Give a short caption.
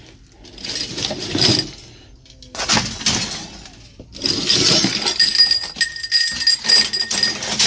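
Clattering and clinking as snow-covered metal garden ornaments and bags of compost are handled and moved, in several separate bursts.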